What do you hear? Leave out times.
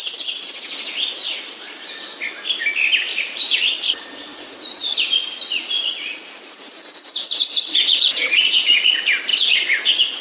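Birds singing.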